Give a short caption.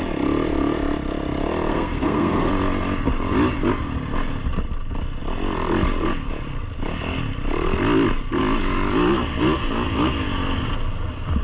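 Dirt bike engine revving up and dropping off again and again as the bike is ridden over a rough trail.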